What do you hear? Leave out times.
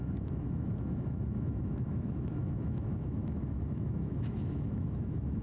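Steady low cabin noise of an Airbus A330-300 climbing out after takeoff: its Rolls-Royce Trent 700 engines at climb power and the airflow over the fuselage, heard from a window seat over the wing.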